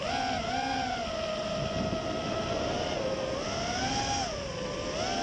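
FPV racing quadcopter's brushless motors and propellers whining, heard from the drone's own onboard camera over a rush of wind. The pitch swells up and falls back every second or two as the throttle is worked in flight.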